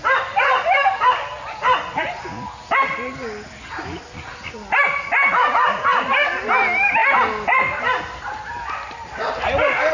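A pack of hunting dogs yelping and baying on the chase of a wild boar, many short high cries overlapping, with a brief lull in the middle.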